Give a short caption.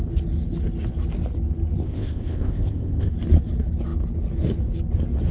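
A car engine idling steadily with a low, even hum, broken by a few sharp knocks.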